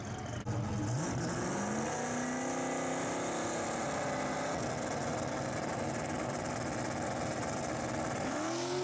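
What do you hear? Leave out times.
Turbocharged LS V8 drag car at full throttle in several short cut clips.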